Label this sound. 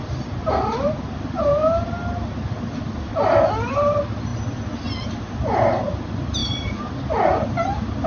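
cat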